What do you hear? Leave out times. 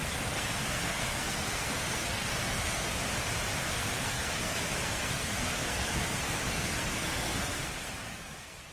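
Steady rushing of water, heard as an even hiss with a deep rumble.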